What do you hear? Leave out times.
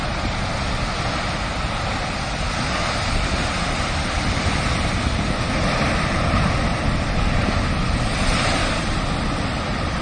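Rough-sea surf breaking onto a rocky shore: a steady rush of waves, with wind rumbling on the microphone.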